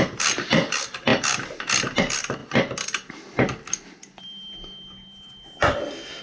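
Socket ratchet clicking in quick strokes, about four a second, backing out a 10 mm muffler bolt on a chainsaw; the clicking stops about three and a half seconds in, and two knocks follow near the end.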